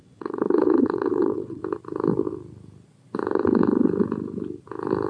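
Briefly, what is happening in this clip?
Tabby kitten purring, relaxed, as it is stroked on the head.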